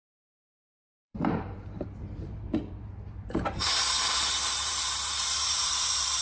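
A few sharp metal clicks as a stainless dispense head is seated and locked onto a plastic keg. About three and a half seconds in, a loud, steady hiss follows: gas escaping as the keg's pressure is released.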